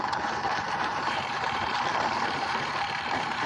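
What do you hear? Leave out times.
Road bike rolling along a rough narrow path: steady tyre and wind noise with faint scattered ticks.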